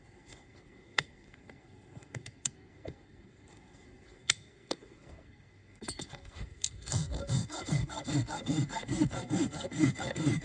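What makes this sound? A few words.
hoof rasp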